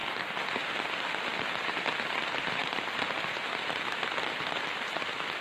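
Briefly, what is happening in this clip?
Steady rain falling, an even hiss.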